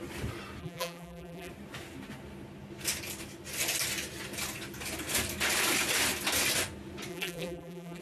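Kitchen counter handling sounds: a few light clicks, then a busy stretch of rustling and clattering from about two and a half to six and a half seconds in as paper and dishes are handled.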